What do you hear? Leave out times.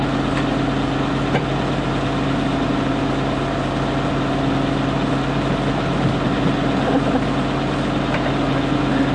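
Restored antique circular sawmill running.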